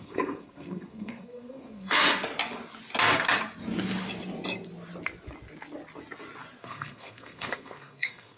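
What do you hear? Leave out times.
A spoon scraping and clinking against a bowl while stirring a thick flour-and-milk paste. The strokes come irregularly.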